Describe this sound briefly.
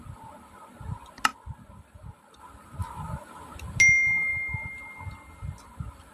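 Close-up eating sounds of rice being mixed and eaten by hand: soft chewing and mouth noises.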